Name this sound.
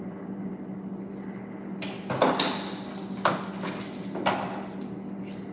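plastic toys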